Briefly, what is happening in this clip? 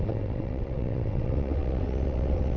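BMW GS parallel-twin motorcycle engine running at a steady cruise, heard with wind noise through a bike-mounted camera's microphone.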